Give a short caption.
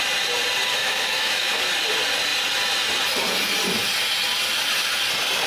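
Steady hiss of steam escaping from a steel shrimp-cooking box.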